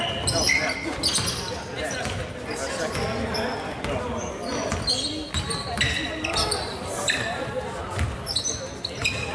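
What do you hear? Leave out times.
Game sounds of an indoor basketball game on a hardwood court: the ball bouncing repeatedly, short high-pitched squeaks of sneakers, and indistinct shouts from players, all echoing in a large gym.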